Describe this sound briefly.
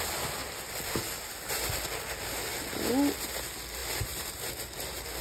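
Tissue paper rustling and crinkling as hands dig through it and pull it apart.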